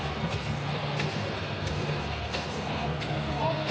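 Hockey arena crowd noise, a steady murmur under the broadcast, with a few faint clicks from sticks and puck on the ice.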